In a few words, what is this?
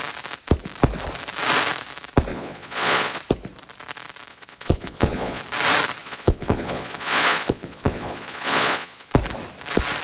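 firework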